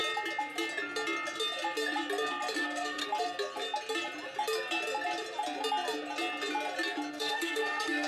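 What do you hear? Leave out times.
A herd's cowbells of many different pitches clanking and ringing in an irregular, overlapping jangle as the grazing cows move their heads.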